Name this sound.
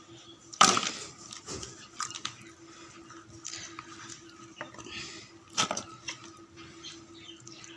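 parrot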